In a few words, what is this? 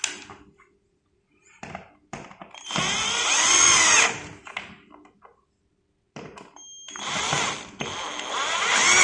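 cordless drill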